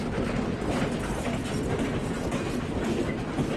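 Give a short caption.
Steel-wheeled passenger coaches of a train rolling steadily past, wheels clicking over the rail joints, with a few brief wheel squeals.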